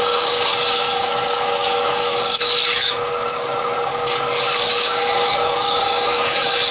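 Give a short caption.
Bench bandsaw running with a metal-cutting blade, grinding through small pieces of stainless steel plate.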